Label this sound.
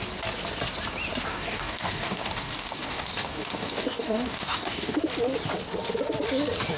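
pigeon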